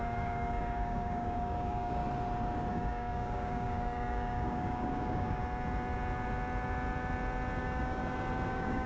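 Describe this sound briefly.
Yamaha FZ6 Fazer 600's inline-four running on a bare, unsilenced exhaust pipe at steady highway speed, loud and even. Its pitch creeps slowly upward as the bike gradually picks up revs.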